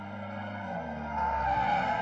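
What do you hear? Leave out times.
A car growing louder as it approaches, its engine note dropping as it slows.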